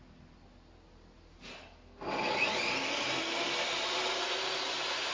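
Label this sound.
power saw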